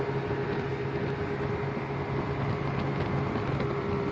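Speedboat engine running steadily at speed, a constant drone with a steady hum, over the rush of water churning in the wake and wind noise.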